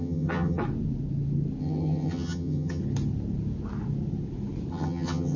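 Plastic sleeve pages of a ring binder being turned over, with light crinkling and a handful of sharp clicks and taps, over a low steady hum.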